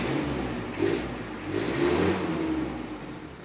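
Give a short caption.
Mitsubishi L300's diesel engine revved in a few blips and let back down, its newly fitted flexible exhaust pipe adding a short high whistle on each rev: the 'ngir-ngir' whistle meant to mimic a turbocharged Canter truck.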